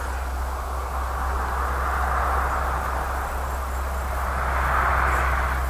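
Outdoor background noise: a steady hiss that swells twice and eases off, over a constant low hum.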